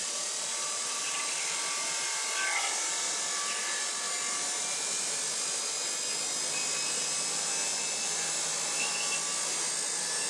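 Siemens 1PV AC motor, driven by an open-source AC inverter controller, running steadily on a test bench together with the Netgain Warp 9 DC motor coupled to it: an even whine of several high steady tones over a hiss.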